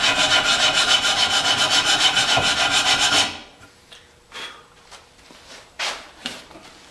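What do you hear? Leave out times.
A file or rasp worked back and forth over a longbow's tenon, flattening its back side.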